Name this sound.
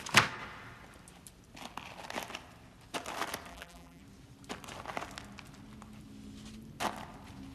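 wooden planks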